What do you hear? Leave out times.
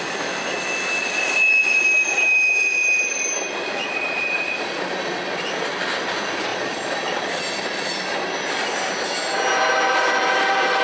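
Freight cars rolling past on curved track with wheel squeal.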